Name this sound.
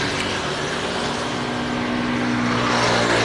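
vehicle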